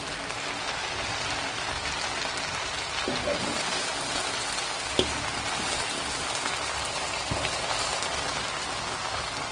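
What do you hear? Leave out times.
Diced meat-and-vegetable pie filling frying in a pan with a steady sizzle. A few soft knocks come from the utensil as the filling is stirred.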